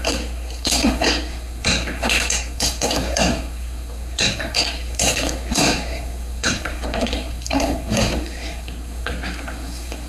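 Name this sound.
wrench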